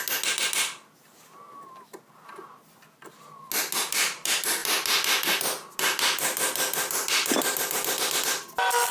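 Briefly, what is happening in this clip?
Electric arc welding on a steel canister.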